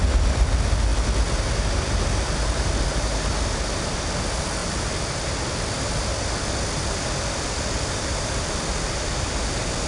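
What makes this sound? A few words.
vehicle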